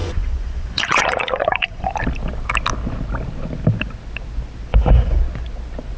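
Muffled water sloshing and gurgling picked up by a camera held underwater, with irregular knocks and small splashes, loudest about half a second in and again about four and a half seconds in.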